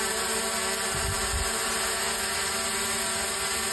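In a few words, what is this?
drone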